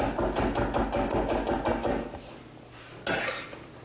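A chef's knife taps a wooden cutting board in rapid, even strokes, about six or seven a second, as fresh ginger is sliced as thinly as possible. The chopping stops a little after two seconds, and one brief louder sound follows shortly after three seconds in.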